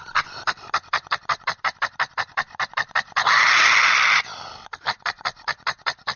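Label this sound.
lynx and coati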